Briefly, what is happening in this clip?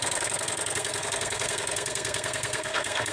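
Small homemade model internal-combustion engine built from plumbing parts, running fast on a simple homemade carburetor with a rapid, even firing beat.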